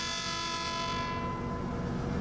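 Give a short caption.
Metrolink F59PHI diesel locomotive arriving.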